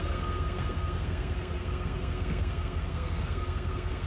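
1991 Chevrolet Corvette's V8 idling steadily, heard from inside the cabin, with a faint steady high whine alongside.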